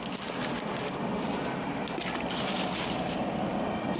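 Steady rushing of a propane burner heating a stockpot of boil water, with a few soft splashes and knocks as halved onions and garlic heads are dropped into the seasoned water.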